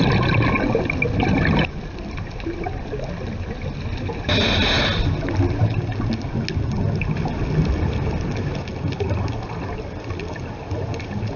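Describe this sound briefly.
Scuba diver breathing through a regulator underwater.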